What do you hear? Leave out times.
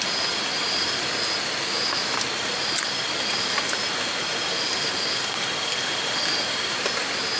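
Steady chorus of night insects, with high, continuous trills that break off and resume.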